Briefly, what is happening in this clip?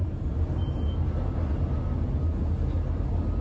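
CTA 2600-series rapid-transit car running at speed, heard from on board: a loud, steady, deep rumble of wheels on rail.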